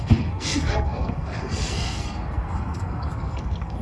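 Two people eating tacos quickly, with short hissy breaths and snorts through the nose as they chew, over a low, steady background rumble.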